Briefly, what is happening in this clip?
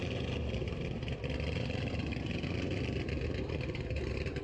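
A car engine running loud and close, swelling a few times.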